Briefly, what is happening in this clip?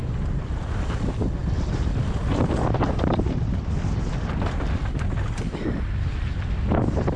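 Wind buffeting a camera microphone on a fast downhill mountain-bike run, a steady loud rumble.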